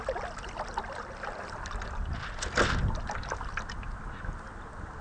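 Water splashing and rushing along the hull of a Santa Barbara class radio-controlled model sailboat under way, with wind buffeting the deck-mounted microphone. One louder splash comes about two and a half seconds in.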